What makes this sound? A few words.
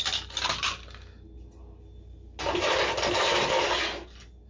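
ice cubes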